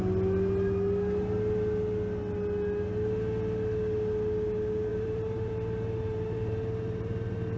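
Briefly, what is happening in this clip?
A 2005 New Flyer C40LF compressed natural gas city bus driving, heard from inside the passenger cabin.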